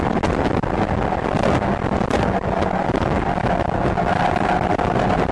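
Mazda MX-5 race car's four-cylinder engine running hard at a steady pitch, heard from inside the cabin, with heavy wind buffeting on the microphone. The level dips briefly twice.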